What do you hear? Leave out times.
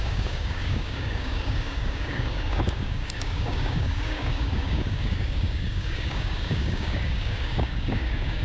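Wind buffeting the microphone of a mountain biker's point-of-view camera while riding, a steady low rumble, mixed with the bike's tyres rolling over a wet dirt road.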